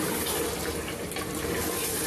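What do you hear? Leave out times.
A wooden spoon stirring and scraping beef liver and potato pieces in an aluminium pressure cooker, with many short scrapes and knocks against the pot over a steady frying hiss.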